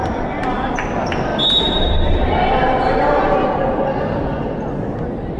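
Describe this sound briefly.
Volleyball bounced and struck during a rally in a large sports hall, a few sharp ball hits ringing in the hall, with voices of players and spectators throughout.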